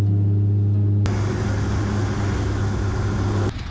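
Turboprop airliner's propellers droning steadily in the cabin beside the propeller, a low even hum. About a second in, a rushing hiss joins the drone. The drone stops shortly before the end.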